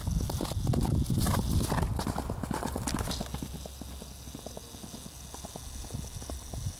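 Hoofbeats of a ridden horse moving fast on an asphalt road, loudest as it passes about half a second in, then fading as it moves away.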